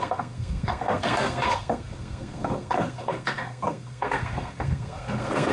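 Irregular plastic clicks, knocks and rustling from hands working behind a truck's headlight housing, seating an LED headlight bulb and snapping its wiring connectors together. The loudest knock comes near the end.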